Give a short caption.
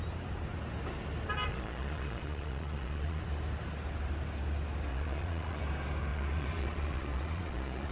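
Steady low engine rumble from buses and ground vehicles on an airport apron, with a brief horn toot.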